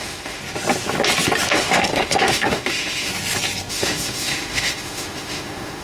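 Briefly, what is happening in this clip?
A large glossy paper insert being handled and folded up, rustling and crackling in two bursts of sharp crinkles.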